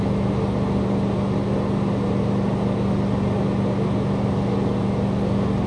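A loud, steady low mechanical hum with a constant tone, unchanging throughout.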